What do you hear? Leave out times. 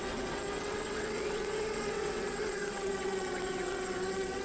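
A sustained droning tone with overtones, slowly wavering up and down in pitch.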